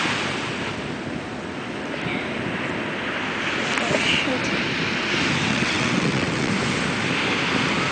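Small surf breaking and washing up a sand beach: a steady rush of waves that grows slowly louder toward the end.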